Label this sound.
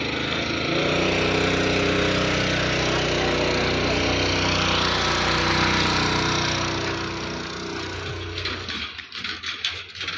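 engine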